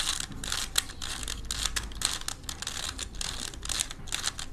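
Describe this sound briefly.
Plastic 3x3 Rubik's cube turned rapidly by hand, its layers clicking and clacking in quick, irregular runs of turns.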